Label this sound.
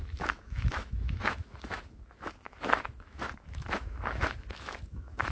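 footsteps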